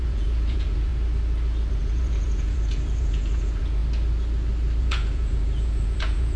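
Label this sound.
vehicle engine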